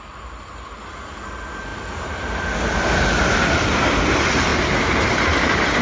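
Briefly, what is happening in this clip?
A train passing close by on the rails.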